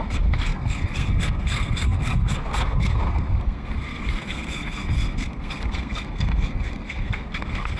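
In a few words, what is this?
fishing reel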